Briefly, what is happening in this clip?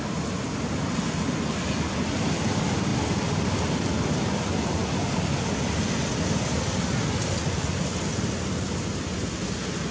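Steady outdoor background noise of distant road traffic.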